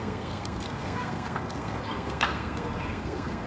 Chatelaine over the bridge, Chemin des Sports, Genève, Suisse - Chatelaine Over the Bridge 2
Dans le quartier de Châtelaine sur le pont où passe les trains pour l'aéroport. On On entend les écoliers, le train, les voitures et le chantier à côté.
In the Châtelaine district on the bridge where the trains to the airport pass. We can hear the schoolchildren, the train, the cars and the construction site nearby.
Rec H2n - processed
19 January 2021, 11:30